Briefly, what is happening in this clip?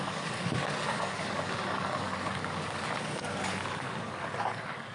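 A vehicle running with a steady low hum.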